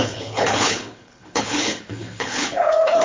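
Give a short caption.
Eating at a table.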